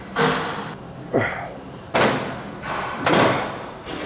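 A man's forceful exhalations, one with a short grunt, about once a second in time with dumbbell repetitions: effortful breathing through a set of a shoulder exercise.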